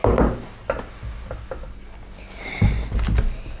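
Knocks and clicks of felt-tip markers and hands on a table: one sharp knock just after the start, then scattered small clicks and a few low bumps.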